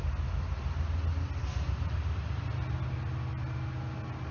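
Class 68 diesel-electric locomotive's Caterpillar V16 engine running with a loud, steady, deep drone as it readies to depart, with a brief hiss of air about one and a half seconds in.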